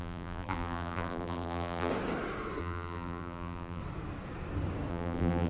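Street traffic: a car passes, the tyre and engine noise rising and fading over a couple of seconds, and another vehicle approaches near the end.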